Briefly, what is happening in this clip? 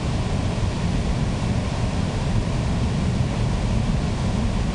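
Water rushing and splashing steadily through the mill race beneath an undershot water wheel, a constant noise with a deep rumble underneath.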